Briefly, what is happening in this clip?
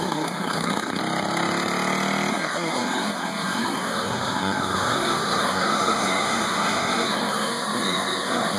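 Small engine of a Snapper stump grinder running while being fed transmission fluid, which it keeps burning instead of dying. Its speed holds steady for a while.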